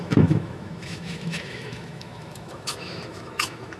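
A single sharp knock about half a second in, then quiet with a few faint clicks and light rustles: a plastic popcorn-seasoning shaker and paper plates of popcorn being handled on a table.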